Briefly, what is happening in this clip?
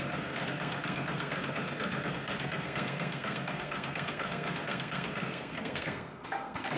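Hightex GLK700-6040 automatic programmable pattern sewing machine stitching at high speed, a rapid even needle rhythm.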